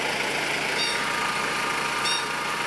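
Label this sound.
fire engine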